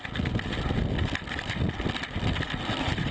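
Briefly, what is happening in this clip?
Wind rushing over the microphone of a camera mounted on a road racing bicycle moving at about 25 to 30 mph: a steady, buffeting low rumble.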